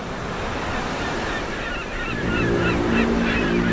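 Seashore ambience: a steady rushing wash with birds calling in short chirps from about halfway. A low held chord comes in about two and a half seconds in.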